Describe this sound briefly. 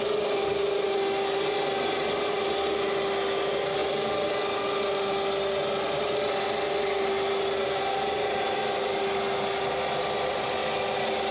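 Automotive winch motor running steadily as it rolls an observatory's roll-off roof open on V-groove casters: a loud, noisy drone with a steady whine.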